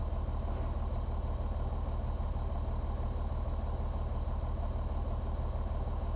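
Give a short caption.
A 2006 Mercedes MBE906 inline-six diesel engine idling steadily in its truck.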